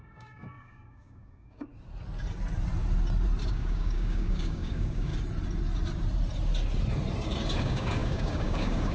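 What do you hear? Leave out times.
Steady road and engine rumble of a car driving, heard from inside the cabin.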